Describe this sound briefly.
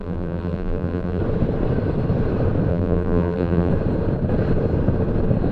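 Boeing 787-8 Dreamliner's jet engines on final approach and landing.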